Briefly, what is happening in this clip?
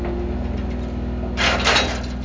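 Diesel engines of a John Deere compact track loader and a mini excavator running steadily while the excavator, chained to the loader's front, swings the loader around on ice.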